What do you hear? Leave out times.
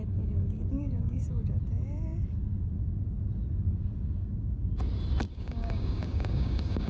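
Steady low rumble of a car's engine and road noise heard from inside the cabin while driving, with faint voices. Before it.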